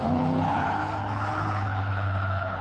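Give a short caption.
Cars drifting on asphalt: engines revving up and down over and over while the tyres squeal and skid.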